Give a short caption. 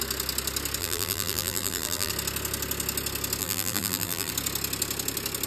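Farmtrac Champion tractor's diesel engine running under load while hauling an empty trolley up a sandy slope, its speed rising and falling several times.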